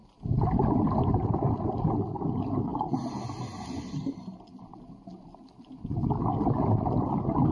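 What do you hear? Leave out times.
Underwater breathing sounds of a scuba diver on a regulator: long spells of rumbling, gurgling bubble noise.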